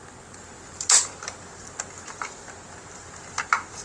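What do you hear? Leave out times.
Small sharp plastic clicks and taps of tweezers and fingers working the ink-tube connectors at the printhead of an Epson L805 ink-tank printer.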